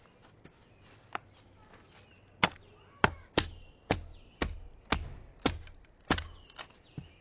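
Hatchet chopping a piece of firewood into kindling: a couple of scattered sharp wooden knocks, then a steady run of strikes about two a second from roughly two and a half seconds in.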